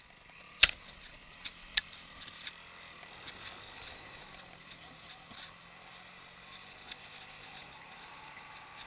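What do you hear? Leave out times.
Motorcycle engine running at low revs at a slow riding pace, with scattered sharp knocks and rattles as the bike jolts over the rough dirt track.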